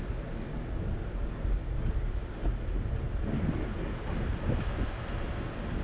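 Wind buffeting the microphone during a bicycle ride: a continuous low rumbling rush that swells and dips.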